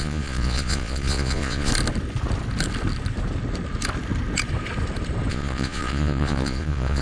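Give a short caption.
Wind rushing over the microphone of a mountain bike moving at speed, with the bike rattling and clicking steadily as it rides over rough trail.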